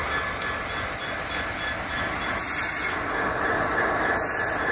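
Freightliner Class 66 diesel locomotive passing close by, its two-stroke V12 engine running, with a thin steady high-pitched whine over the rumble.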